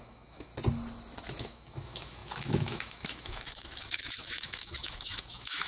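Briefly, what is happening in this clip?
Foil Pokémon booster pack wrapper being crinkled and torn open by hand.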